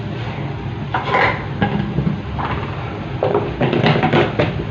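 Chana dal and water heating in a pan, coming up to the boil, with a handful of short sharp clicks and pops over a low steady background.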